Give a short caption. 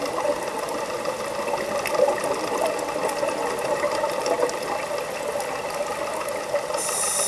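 Underwater sound heard by a scuba diver.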